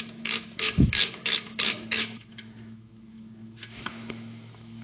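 Ratchet with a 12 mm socket clicking in about eight short, evenly spaced bursts over the first two seconds as it works the oil drain bolt loose, with a low thump about a second in. After that only a faint click as the bolt is turned out by hand.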